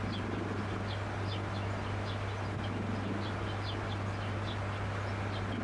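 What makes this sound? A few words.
cat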